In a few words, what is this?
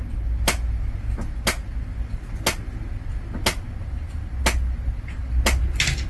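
clock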